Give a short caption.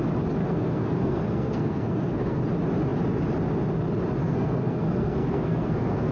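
Steady cabin roar of an Airbus A330-200 in cruise flight, the engine and airflow noise heard from a window seat, with its weight low down.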